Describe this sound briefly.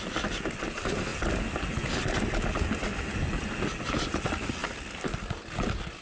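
Mountain bike tyres rolling over a rocky, dusty forest trail, with frequent knocks and rattles as the bike hits stones.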